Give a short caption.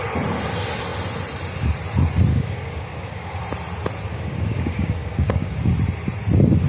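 Boeing 737-800's CFM56-7B jet engines during the take-off run.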